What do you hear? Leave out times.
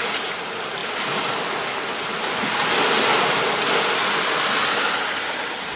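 Small waves breaking and washing up a sandy shore.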